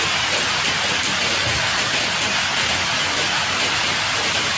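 Steady rain falling on a wet concrete yard, an even hiss of rainfall with no let-up.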